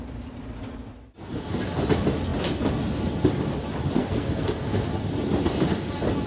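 Passenger train moving along a station platform, heard from an open coach door: wheels rumbling with irregular clacks over the rail joints. It begins about a second in, after a hard cut from a quieter steady hum.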